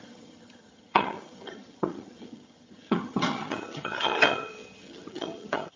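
A series of irregular metal clanks and knocks, a few with a brief metallic ring, as a steel bar is worked against a Jeep Cherokee's rear axle and suspension to lever the axle down for the new leaf spring.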